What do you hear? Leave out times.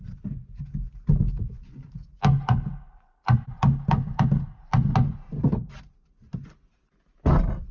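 Sawn wooden beams thunking and knocking against each other and the plank floor as they are handled and fitted together, in an irregular run of sharp knocks.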